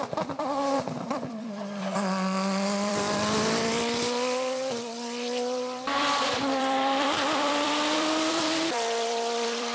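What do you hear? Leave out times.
The turbocharged engine of an Osella PA 2000 Turbo sports-prototype race car, accelerating hard uphill. Its pitch climbs through each gear and falls back on the shifts and braking for corners. It is heard in several short passes spliced one after another, so the sound jumps abruptly at each cut.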